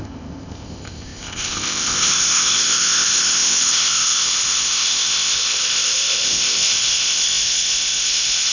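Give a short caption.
Zip line trolley running along the steel cable.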